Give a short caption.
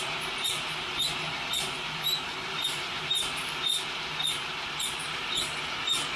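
Homemade drum coffee roaster running: a stainless flour sifter full of beans turned by a cordless right-angle drill, under a blowing heat gun.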